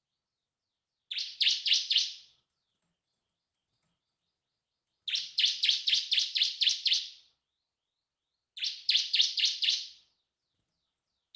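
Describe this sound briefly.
Bar-winged prinia (ciblek) singing.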